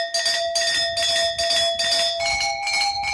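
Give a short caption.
A row of Kutch copper cow bells, graduated in size and mounted on a wooden board, struck rapidly with two beaters in a fast tremolo so that each bell rings on in a sustained note.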